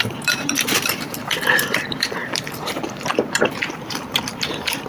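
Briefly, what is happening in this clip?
Two people eating paratha and potato curry by hand: chewing and biting, with many scattered small clicks and taps of fingers and a spoon on bowls, over a steady low hum.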